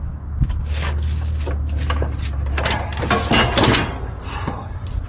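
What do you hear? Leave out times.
Clunks, knocks and scrapes as a SnowEx snow plow's steel push frame and blade are shifted by hand on a wooden pallet. The knocks come irregularly.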